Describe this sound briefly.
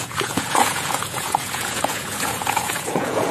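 Crumbly concrete chunk being squeezed and broken apart by hand in a basin of water: gritty crackling as pieces crumble off, with splashing and trickling as the crumbs and grit drop into the water.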